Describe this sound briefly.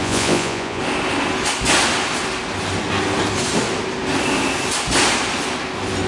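Automatic rebar mesh welding machine running: steel bars and machine parts clanking and rattling over and over, with a low hum that comes and goes.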